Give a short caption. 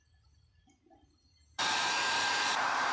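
Small handheld hair dryer running, blowing on a wet hair patch to dry it. It is a steady rush of air with a thin high whine.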